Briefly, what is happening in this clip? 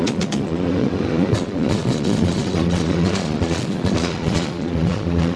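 San Francisco cable car running on its rails: a steady low rumble with frequent sharp clacks and rattles.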